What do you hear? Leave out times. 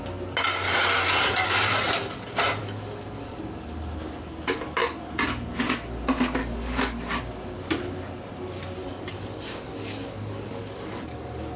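Scattered clinks and knocks of pots and pans.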